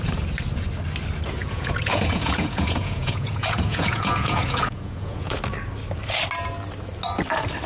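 Water splashing and dripping in a stainless steel bowl as a mud crab is scrubbed with a scouring pad, with irregular splashes and clicks that come thickest in the middle.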